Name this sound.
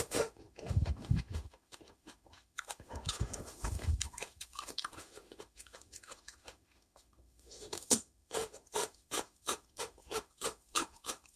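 eating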